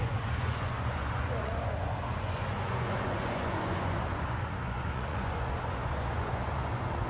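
Nissan Z Nismo's V6 idling with a steady low exhaust hum, with road traffic going by.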